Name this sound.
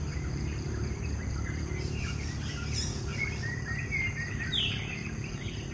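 birds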